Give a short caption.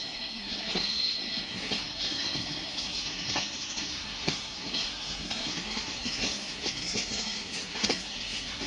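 Passenger train rolling along a station platform, its wheels clicking over the rail joints in a steady, uneven run of knocks over a low rumble.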